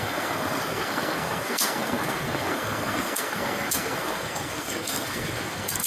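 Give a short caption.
Steady rushing of a shallow forest stream.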